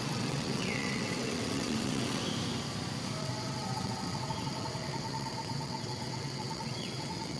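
Outdoor forest ambience: a steady high insect drone over a background hiss, with a faint pulsing trill joining about two and a half seconds in and a few faint short chirps.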